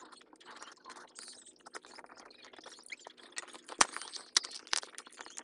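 Cardboard parcel and its plastic packing tape crackling and tearing as they are ripped open by hand, in irregular crinkles and snaps, with one sharp knock about four seconds in.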